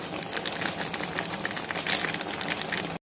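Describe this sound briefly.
Chicken curry simmering in a pot.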